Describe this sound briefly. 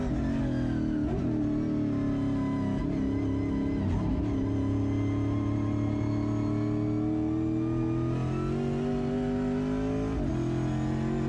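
Road-course stock car's engine, about 388 wheel horsepower, heard from inside the cockpit at racing speed. It revs up under full throttle, its pitch climbing.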